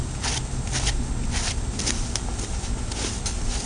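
A brush stroked repeatedly through a dog's coat: a steady run of short swishes, about two or three a second.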